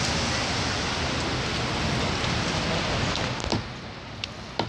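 Hot oil sizzling steadily as fish fries. About three and a half seconds in the sizzle drops away, and a knife blade knocks sharply on a wooden chopping block a few times.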